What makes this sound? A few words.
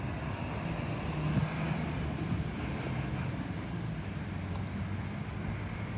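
traffic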